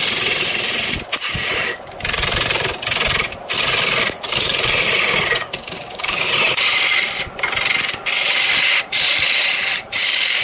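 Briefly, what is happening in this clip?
A lathe gouge cutting into a large pale wood blank spinning on the lathe, a continuous scraping hiss of shavings being torn off.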